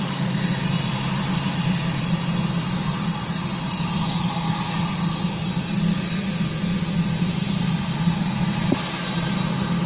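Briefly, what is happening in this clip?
Boeing 747-8i jet engines running steadily at taxi power: a continuous low hum under a rushing jet noise that swells and fades slowly.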